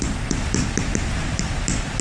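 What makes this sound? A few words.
stylus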